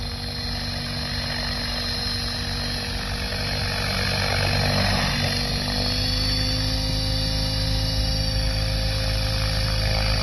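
Electric Mikado Logo 800 Xxtreme radio-controlled helicopter flying at a distance: a steady whine of motor and rotor that steps slightly higher in pitch about five and a half seconds in and grows a little louder.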